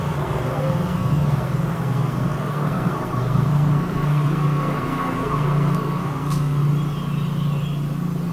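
Low, steady engine-like hum that swells and eases slightly, with a faint thin whine above it.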